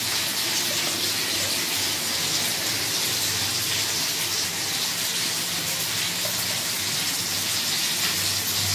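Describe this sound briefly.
Ground masala frying in oil in a kadai on a gas stove: a steady sizzle.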